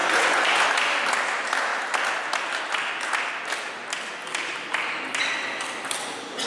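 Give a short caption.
Table tennis ball being hit back and forth and bouncing on the table, each contact a short sharp ping.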